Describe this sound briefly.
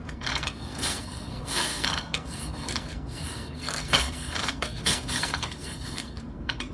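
Harley-Davidson Shovelhead chopper being kick-started without catching: two spells of rapid metallic clanks and rattles from the kick-start mechanism.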